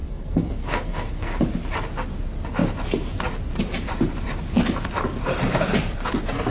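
Fountain pen nib scratching on paper in faint, short, irregular strokes while handwriting.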